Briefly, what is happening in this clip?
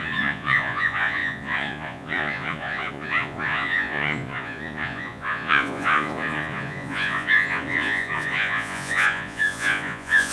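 Andalusian podencos giving tongue: a fast, almost unbroken run of short, high yelps from hunting hounds working a rabbit's scent in the scrub.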